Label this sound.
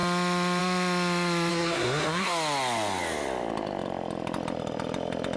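chainsaw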